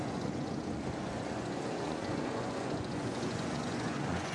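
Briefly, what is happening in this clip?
Steel roller coaster train running along its track: a steady rumble.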